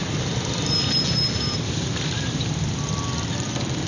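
Steady din of street traffic, with a brief high tone about half a second in.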